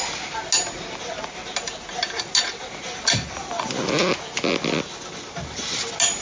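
Sharp metallic clicks and knocks, about five spread out, the loudest right at the start, as a stunt scooter's steel handlebar and clamp are handled and fitted together during assembly, with some softer rubbing in between.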